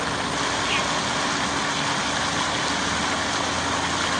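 Fountain jets and a central water column splashing steadily into the basin: a continuous even rush of falling water, with a faint steady hum underneath.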